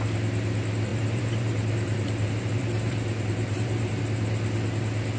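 A steady low machine hum with a faint high whine above it, and a few faint ticks.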